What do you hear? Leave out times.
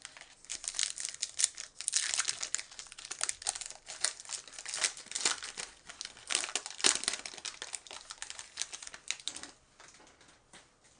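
Trading-card pack wrapper being torn open and crinkled by hand.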